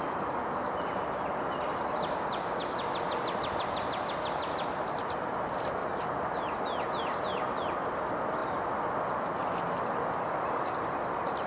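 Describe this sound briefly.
Small birds giving repeated rapid trills of ticking notes, with scattered higher chirps, over a steady background rush. No call from the crane stands out.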